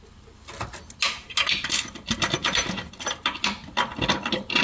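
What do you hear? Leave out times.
Small metal clicks and light rattling as bolts, washers and a brass air fitting are hand-threaded into the upper bracket of a truck's rear air bag.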